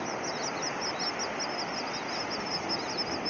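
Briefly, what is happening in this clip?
Ocean surf breaking steadily on the beach, with a flock of seabirds calling in runs of short, high, rapidly repeated notes that come and go.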